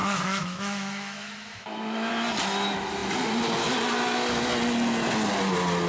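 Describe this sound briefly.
Rally car engines at full throttle, revving up and dropping back again and again through gear changes and lifts as several cars pass one after another on a tarmac stage.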